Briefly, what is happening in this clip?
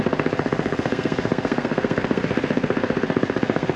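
Boat engine running steadily at idle, a continuous hum that holds the same pitch and level throughout.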